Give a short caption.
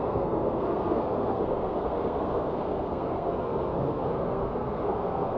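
Continuous road traffic noise: a steady low rumble with no single passing vehicle standing out.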